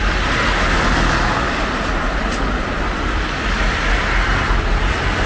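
Steady outdoor traffic noise with a deep low rumble, as a car drives slowly past close by through a car park.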